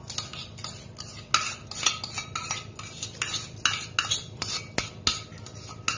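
A steel spoon clinking and scraping against steel kitchen vessels, many quick irregular strokes, about two or three a second, as soaked rice is scraped from a bowl into a pot of water.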